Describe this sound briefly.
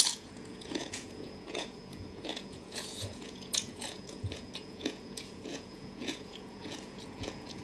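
Close-up eating sounds: crunchy bites and chewing of a spicy pounded glass-noodle seafood salad with raw long beans, full of small clicks and crackles.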